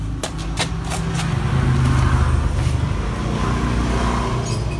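A motor vehicle engine running, with a steady low hum that grows louder about two seconds in and then eases off, with a few faint clicks in the first second.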